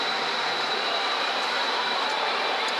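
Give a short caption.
Steady machinery noise from a moored warship: an even, loud rushing hiss, like ventilation blowers running, with a thin high whine held above it.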